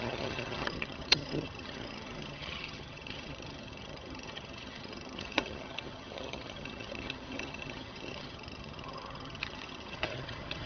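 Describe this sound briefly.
Mountain bike being ridden: a steady rolling noise from the tyres and bike, with a few sharp clicks and knocks.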